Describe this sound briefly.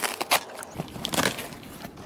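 Brown packing tape and wrapping being torn and crinkled off a cardboard parcel: irregular crackling and rustling.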